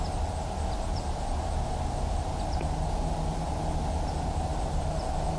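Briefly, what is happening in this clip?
Steady outdoor ambience at the pond: a constant low rumble with a steady mid-pitched hum over it and a few faint, scattered ticks.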